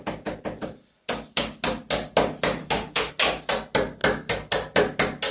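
Rapid, even knocking of a hand tool against the mortar bed where an aerated concrete block is being laid. A quicker, softer run at the start breaks off about half a second in, and louder knocks follow at about four to five a second.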